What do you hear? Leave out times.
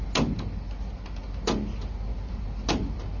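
Half a dozen sharp knocks at uneven intervals, two of them in quick pairs, over a low steady rumble.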